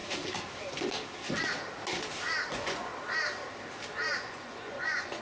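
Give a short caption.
A bird calling.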